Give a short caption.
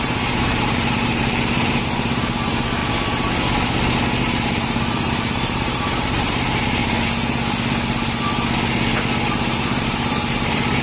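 Band sawmill running steadily with a constant engine-like hum, its blade cutting pine (Pinus merkusii) logs and slabs into boards.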